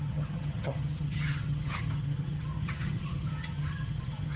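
A few sharp clicks of chopsticks against a bowl and a metal pot, over a steady low hum.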